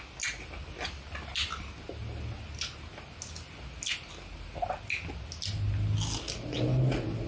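A person eating mango slices up close: bites and wet crunches about once a second, each short and sharp, with a low murmur coming in near the end.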